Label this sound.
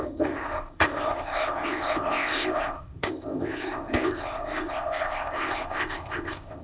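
spoon stirring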